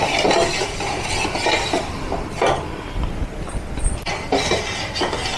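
Sugar and water being stirred in a pan to make sugar syrup, the stirring utensil scraping and clinking against the pan several times, about a second apart.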